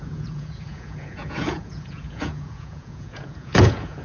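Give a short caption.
Knife cutting along a raw lamb rib rack on a wooden cutting board: slicing and scraping.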